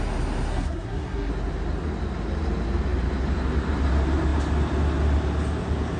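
Deep, steady rumble of a large vehicle running, heaviest in the bass and swelling a little toward the end.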